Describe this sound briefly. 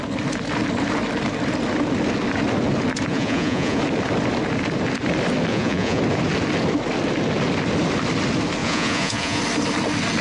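Canyon Lux Trail mountain bike ridden along a forest trail, heard from the onboard camera: a steady rumble of tyres and wind on the microphone.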